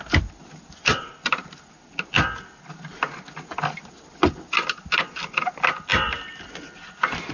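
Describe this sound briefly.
Irregular clicks and taps of a hand tool and the plastic steering-column cover being worked loose as its screws come out.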